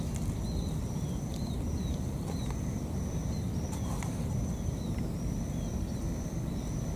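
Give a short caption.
Outdoor ambience.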